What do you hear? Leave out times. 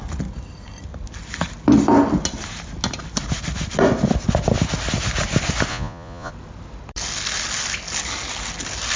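A utensil stirring and tapping in a stainless-steel bowl of egg and cornstarch, with a run of rapid clicks against the bowl and scattered knocks.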